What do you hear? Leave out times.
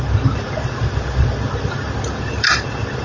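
A few sharp clicks and taps of tools and engine parts being handled during the dismantling of a V8 engine's intake.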